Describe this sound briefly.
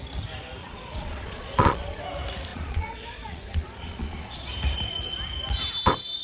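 A basketball being dribbled and bounced on a hardwood court in a large echoing hall.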